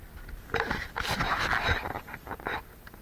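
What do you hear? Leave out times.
Handling noise from a handheld camera being turned around.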